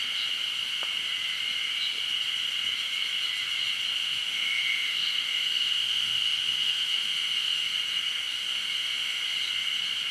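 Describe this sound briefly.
Steady, high-pitched droning chorus of many insects.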